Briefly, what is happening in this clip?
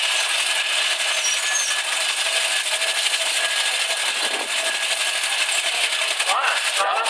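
Indistinct voices talking over a steady background noise that carries a faint, unchanging tone.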